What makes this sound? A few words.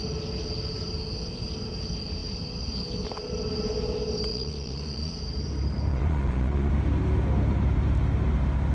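crickets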